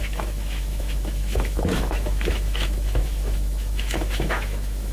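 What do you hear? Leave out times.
A cat scuffling inside a cardboard box as it kicks and bites a plush toy: irregular scrapes, scratches and light knocks of claws and body against the cardboard.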